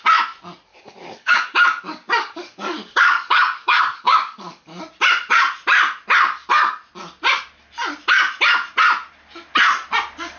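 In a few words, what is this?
dog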